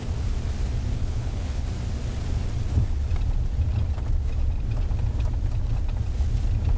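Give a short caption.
Engine and road noise inside a moving vehicle's cab at highway speed: a steady low rumble.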